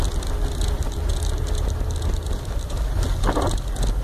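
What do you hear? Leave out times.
Car interior sound while driving slowly on a snow-covered street: a steady low rumble of engine and tyres.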